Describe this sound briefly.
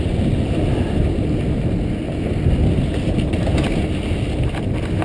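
Mountain bike rolling over rocky dirt singletrack: a steady rumble of tyres and rattling bike, with short knocks as the wheels hit rocks.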